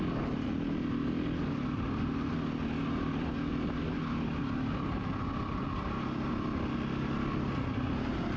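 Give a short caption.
Enduro motorcycle engine running while ridden off-road.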